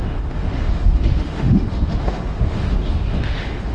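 Outdoor ambience dominated by a steady low rumble of wind on the microphone, with faint scattered rustle and knocks from the handheld camera.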